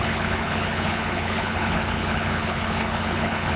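Perkins diesel generator set running at a steady speed, a constant low drone with no change in pitch or level.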